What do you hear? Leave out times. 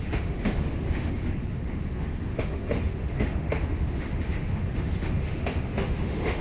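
Freight train cars rolling past: a steady low rumble of wheels on rail with frequent clacks as the wheels cross rail joints.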